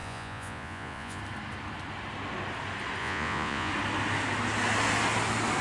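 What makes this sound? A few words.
background noise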